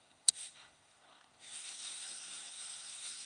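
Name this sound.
insects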